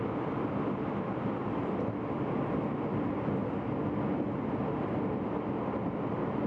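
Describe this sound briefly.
Running noise heard inside the cabin of an E257 series electric limited express train travelling at speed through a tunnel: a steady, loud rumble with a constant low hum.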